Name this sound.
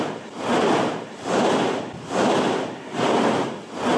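rubbing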